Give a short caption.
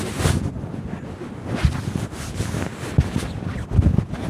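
Shirt fabric rubbed and pressed against a studio microphone: irregular rustling and muffled knocks of handling noise, ending in a few separate louder knocks.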